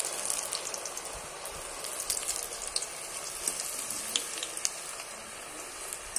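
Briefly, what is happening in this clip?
Mathri (fried flour crackers) deep-frying in hot oil in an iron kadhai: a steady sizzle with frequent scattered crackles and pops.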